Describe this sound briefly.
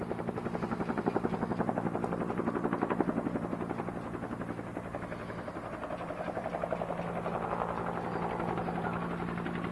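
Bell 204B helicopter flying low on its landing approach.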